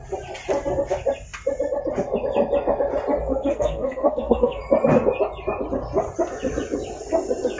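Chickens clucking: a steady run of short, rapidly repeated clucks.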